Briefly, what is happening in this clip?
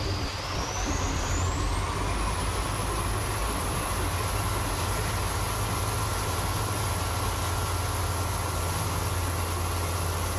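A small boat's engine running under way, a strong low hum under the rush of water and spray along the hull.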